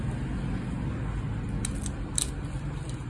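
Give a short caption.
Several scattered sharp clicks and taps of a disassembled Oppo A3s smartphone's plastic and metal frame and parts being handled, over a steady low hum.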